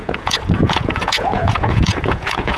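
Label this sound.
footsteps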